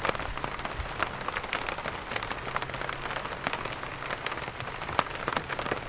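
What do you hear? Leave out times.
Light rain falling on an umbrella: many small drops tapping irregularly and without a break.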